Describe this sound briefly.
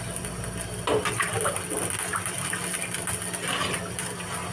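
Scattered clicks and knocks of kitchen utensils and a plastic container being handled around a cooking pot, over a steady low hum.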